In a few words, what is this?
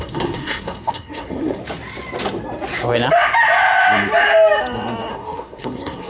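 rooster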